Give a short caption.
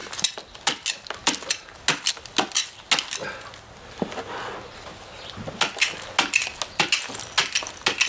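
Knife blade stabbing and chopping into packed snow and ice in a plastic tub.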